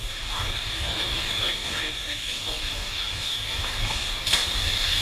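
Wind rumbling on the microphone, with faint, indistinct voices of people talking and a steady high hiss; a brief sharper noise comes about four seconds in.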